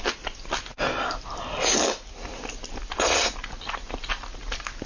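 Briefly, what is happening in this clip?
Close-miked eating of spicy instant noodles with kimchi: fast wet chewing clicks with some crunch, broken by several short, louder slurps of noodles.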